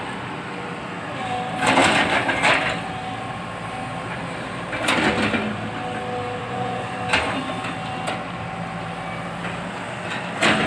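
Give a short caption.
JCB crawler excavator's diesel engine and hydraulics running with a steady whine, while its bucket scrapes through and drops rock and soil in several loud crunching bursts.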